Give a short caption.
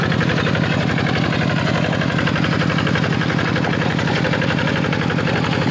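Two-wheel hand tractor's single-cylinder diesel engine running steadily under load while plowing a flooded rice paddy, growing gradually fainter as the tractor moves away.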